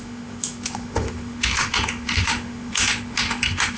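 Typing on a computer keyboard: a quiet, irregular run of keystroke clicks starting about a second in, over a faint steady hum.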